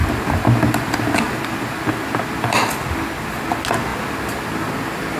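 Light clicks and taps from handling a phone's cardboard box and packaging. A few faint ones come first, then two sharper clicks about a second apart near the middle.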